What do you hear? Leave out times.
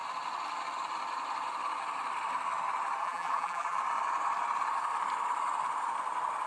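Model of the SNCF CC 65505 diesel locomotive running steadily as it pushes freight wagons, a continuous engine and rolling sound.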